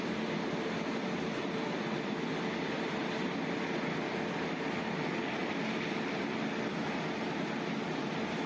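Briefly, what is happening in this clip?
Steady train noise.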